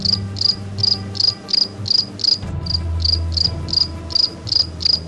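A cricket chirping steadily, short high chirps repeating evenly about three times a second, over a faint low hum.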